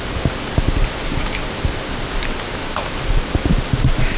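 Computer keyboard keystrokes: a password typed as a string of separate key presses, with one sharper click about three seconds in and a short run of dull low knocks just after.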